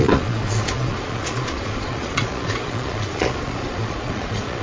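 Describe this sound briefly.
Scattered light metallic clicks and clinks of small hand tools, such as needle-nose pliers, being handled against a circuit board and workbench.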